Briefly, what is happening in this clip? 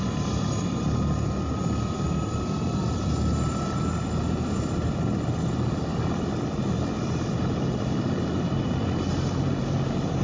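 Medevac helicopter's turbine engine and rotor running on the ground before lift-off: a steady, loud rush of rotor and engine noise.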